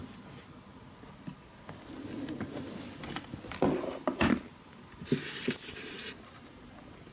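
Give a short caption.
Hands handling a KATO Power Pack Hyper DX controller and its cords: a string of plastic clicks, knocks and rustles as the adapter plug and connectors are fitted.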